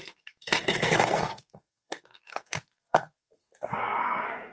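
Packing tape being peeled and torn off a cardboard shipping box: scattered clicks and scrapes, with two longer rasping tears, one about a second in and one near the end.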